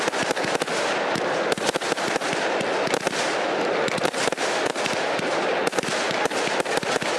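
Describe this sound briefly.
Aerial fireworks going off in a dense, unbroken barrage: many bangs and crackles overlapping, with no pause.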